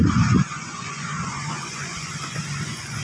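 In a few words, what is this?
ambient noise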